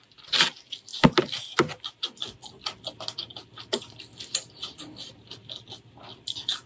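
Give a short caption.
Close-miked eating sounds: a mouthful of rice with spicy mustard greens chewed with the mouth open, a dense, irregular run of sharp mouth clicks and smacks.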